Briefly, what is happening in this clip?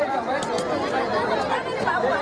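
Crowd chatter: many voices talking over one another at once.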